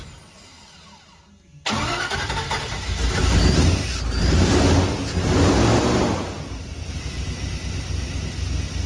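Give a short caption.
Fuel-injected V8 being started with its valve covers off.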